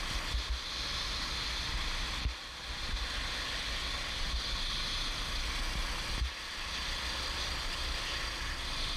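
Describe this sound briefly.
Racing kart at speed: its small engine running under load, with heavy wind rumble on the microphone. A few sharp knocks with brief drops in level punctuate it.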